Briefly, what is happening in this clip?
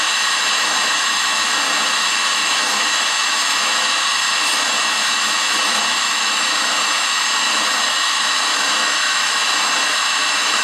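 Grizzly G0704 benchtop milling machine running its spindle steadily with a steady high whine, while a 1/16-inch drill bit side-cuts a small part a little at a time.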